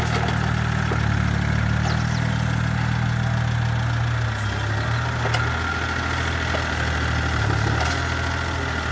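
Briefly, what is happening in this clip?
Hitachi EX30 mini excavator's diesel engine running steadily under hydraulic load as the machine levers itself onto a truck bed, its note shifting a couple of times as the hydraulics are worked.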